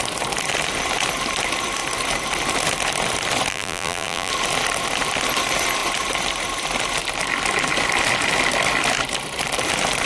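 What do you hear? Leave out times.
Bicycle rolling quickly downhill on a gravel track: tyres crackling over loose gravel, with rapid clicking and rattling from the bike and its rear-mounted camera.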